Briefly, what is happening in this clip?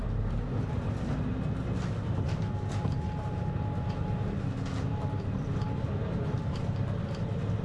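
Inside a Volvo B7R city bus on the move: the steady drone of its six-cylinder diesel and ZF automatic gearbox under road noise, with faint tones drifting slightly in pitch and scattered knocks and rattles from the body.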